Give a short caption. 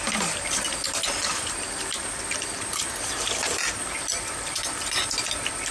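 Metal spoons clinking against porcelain bowls while people eat soup.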